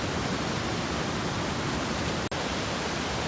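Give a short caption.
Cummins Falls and the white-water rapids below it, a steady rushing of falling water.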